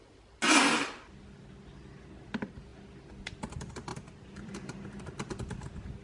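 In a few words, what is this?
keyboard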